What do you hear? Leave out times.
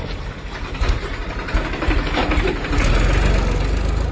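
Tractor diesel engine running steadily while hauling a loaded trolley, heard along with rough road and wind noise.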